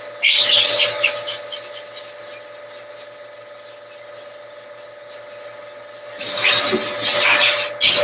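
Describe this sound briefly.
Hand sanding on a micro truck's body panel.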